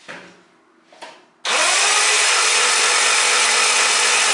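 Two faint clicks, then about a second and a half in a car engine is cranked over by its starter motor for a compression test: loud, steady and even. The gauge on the tested cylinder reads zero, which the owner takes for a huge leak in that cylinder.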